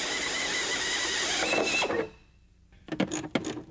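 Air drill spinning a hole saw through the sheet-metal fender panel: a steady hiss with a thin squeal that rises in pitch just before it stops, about two seconds in. After a short pause, a quick run of sharp clicks near the end.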